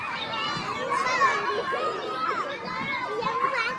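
A crowd of children's voices chattering and calling out together, like children at play, starting suddenly and fading out just after four seconds.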